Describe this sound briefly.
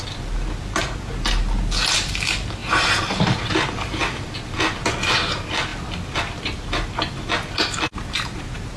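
Close-miked eating: biting and chewing soft food from a tray of enoki mushrooms in chili sauce, heard as many short mouth clicks.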